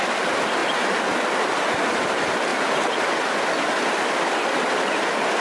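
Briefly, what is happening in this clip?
Shallow river flowing steadily over a stony bed and around a line of stepping stones.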